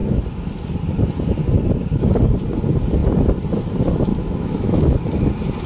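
Wind rumbling over the microphone while riding a bicycle at speed, a dense low rumble that rises and falls unevenly.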